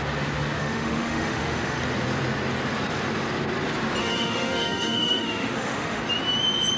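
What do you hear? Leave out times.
Vintage tram running along its track with road traffic passing alongside.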